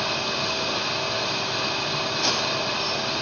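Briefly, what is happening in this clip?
Lift machine room of a 1971 Flohr Otis DC gearless lift with relay control: a steady hum of running machinery under clusters of sharp clacks from the controller's relays and contactors and the machine brake as the lift starts and stops.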